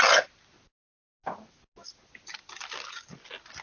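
A short crisp crinkle from a plastic disposable piping bag being handled around its metal piping tip, lasting about half a second at the start, then near silence.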